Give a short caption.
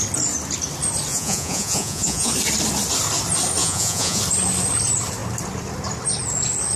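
A mongoose pack foraging: scratching and rustling in dry leaves and soil.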